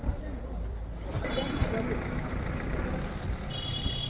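Crowd chatter, several people talking at once, over the low running of an SUV's engine as it moves off. Short high-pitched beeps sound about one and a half seconds in and again near the end.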